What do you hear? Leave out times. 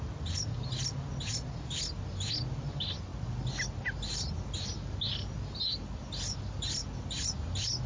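Yellow-vented bulbul nestlings begging at the nest while being fed.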